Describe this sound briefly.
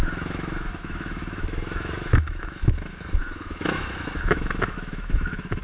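Dirt bike engine running at low revs while the bike crawls over rock ledges, with frequent sharp knocks and clatter as it bumps over the rock.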